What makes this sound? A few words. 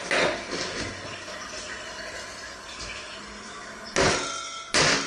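meat pounding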